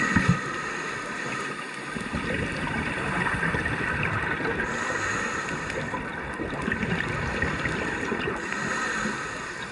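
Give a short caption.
Scuba diver breathing through a regulator underwater.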